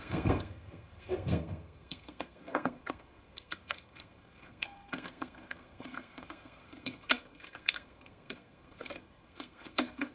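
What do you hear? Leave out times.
Irregular small clicks and taps of fingers handling laptop motherboards and working the side clips of a memory module (RAM stick), with a few sharper clicks standing out.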